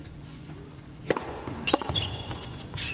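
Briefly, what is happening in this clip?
Tennis ball struck by rackets and bouncing during a rally on an indoor hard court.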